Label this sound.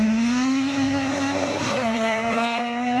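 rally car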